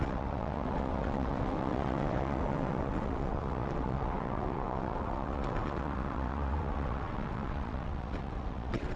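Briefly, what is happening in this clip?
Wind buffeting the microphone of a camera on a moving bicycle, a low rumbling noise, mixed with city road traffic.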